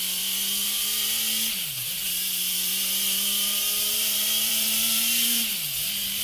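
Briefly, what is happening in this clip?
2017 Suzuki GSX-R1000 inline-four engine on a dyno, accelerating through the gears with a rising pitch broken by sudden drops at each upshift. It is first heard through the stock exhaust.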